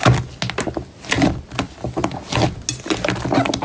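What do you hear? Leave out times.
Hands pressing and kneading slime, with dense soft crackling and small popping.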